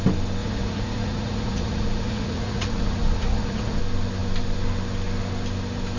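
Steady low hum with a few faint, light clicks of a small screwdriver and metal parts as an airgun's trigger mechanism is assembled.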